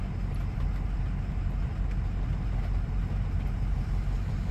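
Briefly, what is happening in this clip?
Ford Power Stroke diesel pickup engine idling, heard from inside the cab as a steady low rumble.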